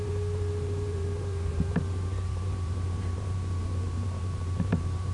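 Steady low electrical hum, with two computer mouse clicks about three seconds apart, each a quick pair of ticks.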